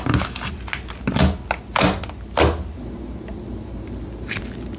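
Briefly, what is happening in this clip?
Clear-base slime mixed with clay being kneaded, stretched and pressed by hand, giving irregular sharp clicks and pops in clusters, with quieter stretches in between.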